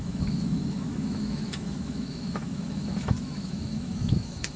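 Crickets chirping in an even, repeating pulse over a steady high insect tone and a low rumble, with a few sharp small clicks from crimping pliers and rig tackle being handled as a crimp is squeezed onto the boom line.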